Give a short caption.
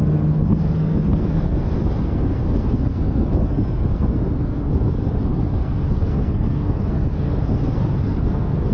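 Steady rushing of wind on the camera microphone and tyres on a wet road as the Dodge Challenger R/T drives along. The 5.7-litre HEMI V8 comes through underneath as a low hum that swells a few times.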